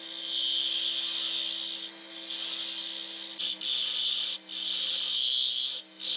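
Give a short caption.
Wood lathe running with a steady motor hum while a turning tool cuts the spinning wooden blank, a hissing shaving sound that keeps breaking off and coming back as the tool is pressed in and eased off.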